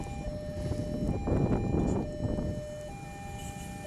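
Railway level-crossing warning alarm sounding a steady two-tone signal, alternating high and low about once a second, warning of an approaching train. A louder rumbling noise swells and fades about halfway through.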